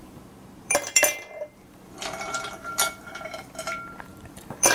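Ice cubes dropped into an empty glass beer mug, clinking against the glass with short ringing tones. The loudest clinks come about a second in and near the end, with lighter clinking between.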